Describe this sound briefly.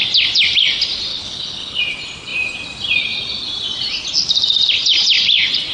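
A songbird singing.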